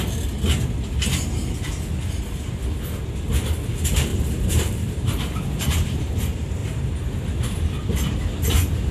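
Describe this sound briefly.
Loaded freight wagons rolling past close by: a steady low rumble of steel wheels on rail, broken by frequent sharp clacks and clanks of the wheels and couplings.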